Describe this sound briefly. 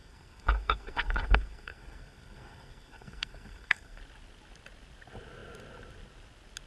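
Underwater sound of a scuba diver breathing through a regulator.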